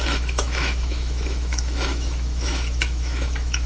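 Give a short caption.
Close-up chewing of a mouthful of Reese's Puffs cereal: irregular small crunches.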